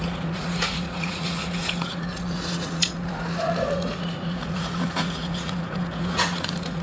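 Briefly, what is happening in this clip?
Close-up eating sounds: chewing and biting into a fried banana turon, with its clear plastic wrapping crinkling and scattered clicks and rustles as it is handled.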